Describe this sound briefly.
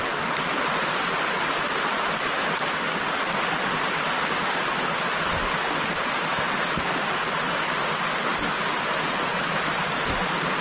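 Steady rain falling, an even hiss with scattered sharper drop taps.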